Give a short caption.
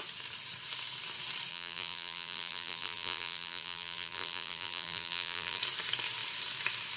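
Prawns frying in hot coconut oil in a pan: a steady sizzle with scattered small pops.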